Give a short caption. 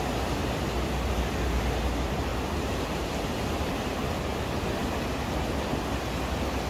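Fast-flowing glacial meltwater river rushing steadily over its stony bed, with a low rumble that swells now and then.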